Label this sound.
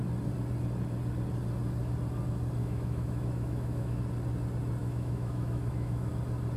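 engine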